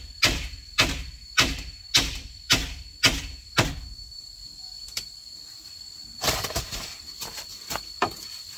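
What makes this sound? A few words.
knocking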